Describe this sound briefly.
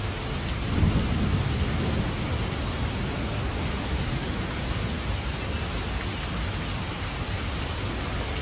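Heavy rain falling steadily.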